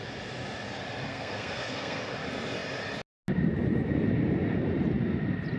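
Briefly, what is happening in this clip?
F-16 fighter's jet engine running at taxi power.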